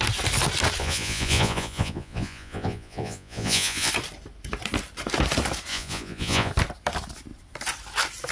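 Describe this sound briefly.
Paper rustling and crinkling in irregular bursts as banknotes are slipped into cash envelopes and the folder's envelope pages are turned.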